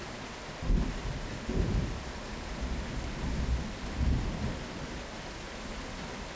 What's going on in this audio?
Rain and thunder in the countryside
Recorded from a window of a farmhouse. You hear the heavy rain coming down in the garden, water dripping from the roof and thunder.
Recorded in Gasel, Switzerland.
ambiance, weather, thunder, raindrop, ambient, storm, fieldrecording, lightning, thunderstorm, raining, recording, rain, dripping, atmosphere, thunder-storm, ambience, field-recording, soundscape, field, drops, nature, raindrops